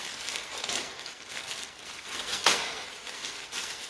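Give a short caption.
Crackling rustle of a motorcycle's plastic cover being handled and fitted.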